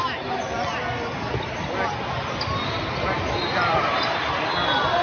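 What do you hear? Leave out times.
Volleyball tournament hall: many voices chattering, with scattered sharp thuds of balls being hit and bouncing on the courts, and short high tones now and then.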